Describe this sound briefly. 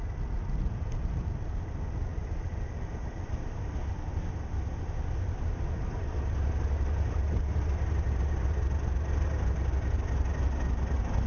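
Class 37 diesel-electric locomotive's English Electric V12 engine running with a deep, steady rumble as the test train draws alongside and passes close.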